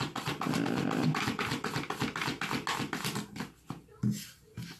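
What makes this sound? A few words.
playing cards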